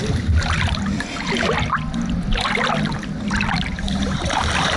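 Water sloshing and splashing as a person wades waist-deep through a clear spring run, with many small irregular splashes and trickling.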